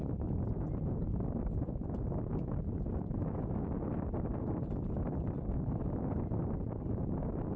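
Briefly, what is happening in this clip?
Steady, loud wind buffeting the phone's microphone, a continuous low rumble with no pauses.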